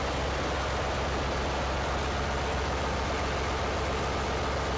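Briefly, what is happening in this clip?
Loud, steady drone of a ship's engine-room machinery running, a deep constant hum under a hiss that does not change.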